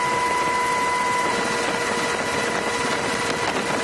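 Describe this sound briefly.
Steady rush of wind and engine noise at sea.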